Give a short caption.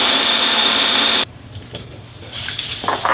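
Electric food processor running, pureeing grilled eggplant for baba ganoush, with a steady high whine.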